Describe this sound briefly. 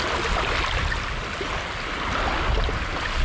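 Small waves washing in the shallows.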